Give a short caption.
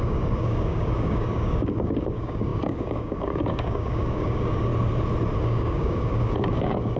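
A steady, engine-like low rumble with a constant hum, under scattered clicks and knocks from fishing tackle being handled on the kayak.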